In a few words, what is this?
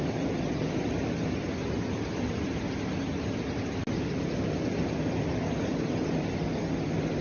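river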